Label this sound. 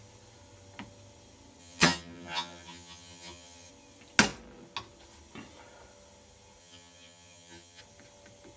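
hammer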